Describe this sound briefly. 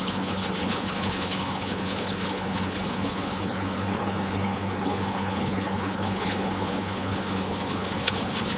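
Bread machine running its mochi-pounding cycle, the motor humming steadily as the paddle turns a ball of pounded glutinous rice in the pan.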